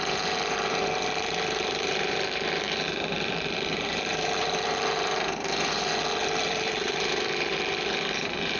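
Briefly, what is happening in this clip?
Wood lathe running with a cedar blank spinning.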